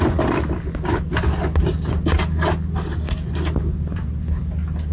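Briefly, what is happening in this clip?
Wet mortar being scooped by hand from a plastic tray and pressed into gaps in a cinder-block wall.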